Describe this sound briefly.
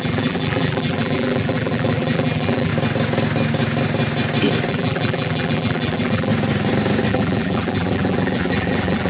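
Yamaha F1ZR's two-stroke single-cylinder engine running steadily, with little change in speed, through an opened-up "belahan" aftermarket exhaust, giving a crisp, rapid popping exhaust note.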